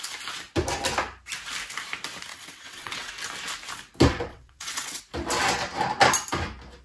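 Plastic accessory bags crinkling and small sewing-machine accessories clicking and knocking as they are handled and packed back into a bag, with a few sharper knocks, the loudest about four seconds in.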